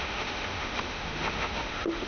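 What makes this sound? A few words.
spray can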